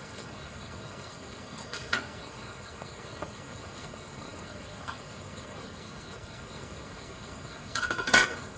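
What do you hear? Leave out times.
Night crickets chirring steadily.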